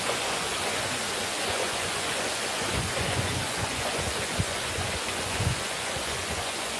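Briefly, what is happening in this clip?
Water of a stepped cascade fountain spilling steadily down stone steps into a shallow pool.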